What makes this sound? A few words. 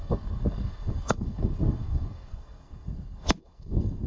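threshing stick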